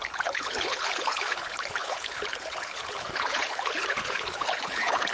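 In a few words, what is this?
water lapping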